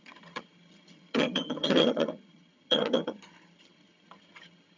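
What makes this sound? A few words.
glass bottles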